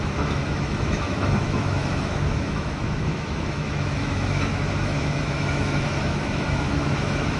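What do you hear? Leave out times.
Excavator's diesel engine running steadily, with a few sharp metallic squeals and clanks from its tracks and steelwork.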